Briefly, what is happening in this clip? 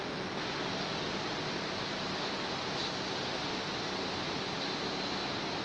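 Steady machinery noise of a bottling plant's palletizing line.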